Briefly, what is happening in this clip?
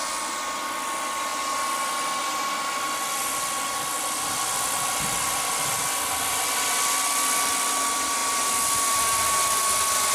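Small gas-turbine engine of a scale RC Sikorsky S-64 Skycrane model helicopter in flight.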